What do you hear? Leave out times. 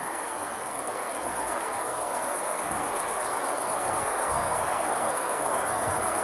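Crickets in the meadow grass chirring in a continuous high-pitched rapid trill, over a steady distant hum.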